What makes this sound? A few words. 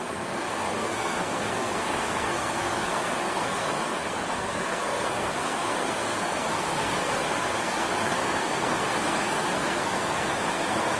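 rain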